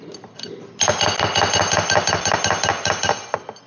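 Metal whisk beating batter in a glass mixing bowl: rapid, even clinking against the glass, about nine strokes a second, starting about a second in and stopping near the end.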